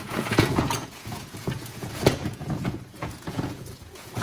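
Irregular light knocks and clatter of foam taxidermy manikin legs being pulled out of a box and set down, with handling noise between. The loudest knocks come about half a second and just over two seconds in.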